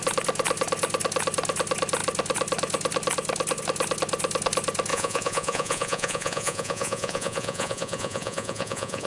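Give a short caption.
Jensen model steam engines running at speed.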